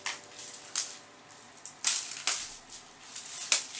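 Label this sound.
shrink wrap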